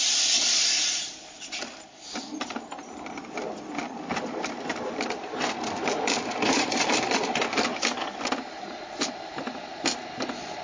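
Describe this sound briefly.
Summer bobsleigh sled running down a stainless-steel trough track, a rattling rumble full of clicks that grows louder as it picks up speed.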